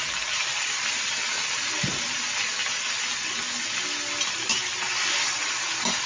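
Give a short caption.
Chicken pieces going into a pan of sautéing garlic and onion.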